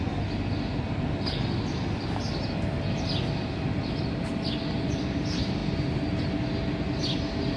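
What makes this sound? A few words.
bird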